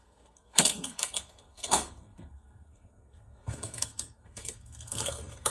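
Irregular clatter of knocks and scrapes from someone moving through junk in a cluttered storage container. The two sharpest knocks come about a half and one and a half seconds in, with a looser run of smaller knocks and rattles later on.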